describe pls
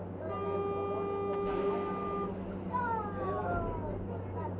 Soundscapes > Urban
Subway CDMX People Talking Doors
I took a trip on the Subway at Mexico City, there's a nearby kid talking and a few people in the background. You can hear the train going from one stop to another, and the door alarm.
subway, Child, People